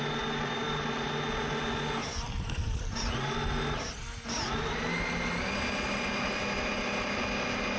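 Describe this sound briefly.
Electric drive motor of a HobbyEngine Southampton RC model tugboat whining steadily under throttle.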